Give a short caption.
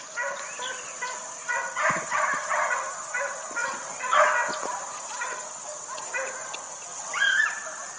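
A pack of hounds baying in the distance, the cry of hounds running a fox.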